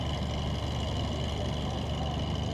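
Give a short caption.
FV432 armoured personnel carrier's Rolls-Royce K60 two-stroke multi-fuel engine idling steadily, with a steady high whine above the low engine note.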